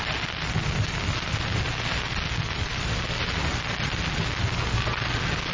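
Surface noise of an old radio-show recording: a steady hiss and crackle with scattered sharp clicks.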